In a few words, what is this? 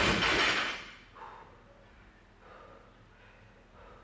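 barbell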